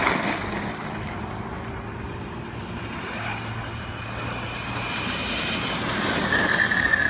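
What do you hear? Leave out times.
Two 6S brushless electric RC monster trucks driving on loose desert dirt: electric motor whine and tyres scrabbling over dirt and gravel.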